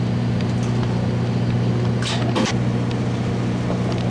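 Steady low mechanical hum of a party fishing boat's onboard machinery, with two short hisses a moment apart about halfway through.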